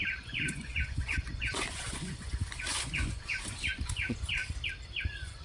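A bird or insect chirping over and over, about three short falling notes a second, over rustling in undergrowth. Two sharp snaps, about two and three seconds in, are bamboo shoots being broken off by hand.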